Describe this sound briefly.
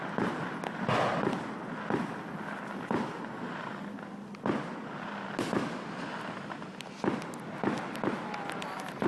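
Fireworks display.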